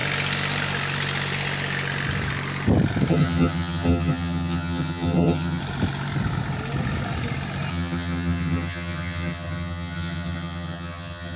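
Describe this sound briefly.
Deutz-Fahr Agrolux 50 hp tractor engine running steadily under load while it pulls a tine cultivator through dry soil, fading as the tractor moves away.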